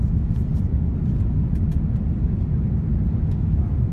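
Cabin noise inside an Airbus A350-900 climbing just after takeoff: a steady low rumble from its Rolls-Royce Trent XWB engines and the airflow past the fuselage.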